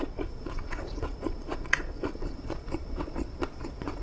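Close-miked wet chewing of boiled papaya stems and leaves in peanut sauce: a steady run of small mouth clicks and smacks, with one sharper click about two seconds in.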